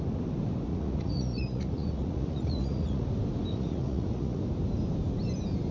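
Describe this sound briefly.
Gulls calling again and again with short, high cries.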